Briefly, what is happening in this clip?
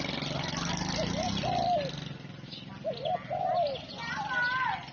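A dove cooing over and over in short, arched, repeated notes, with other higher-pitched bird calls in between.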